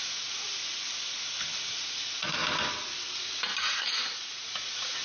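Chopped bacon sizzling steadily in a skillet over medium heat, frying toward crispy. Two short bursts of scraping and clicking about halfway through, as a wooden spatula stirs it against the pan.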